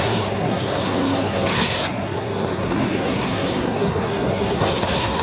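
Dyson vacuum cleaner running steadily, its small nozzle drawing dust out of the perforated filter cage of a Dyson hair tool. A rushing hiss swells and fades several times as the nozzle moves over the mesh.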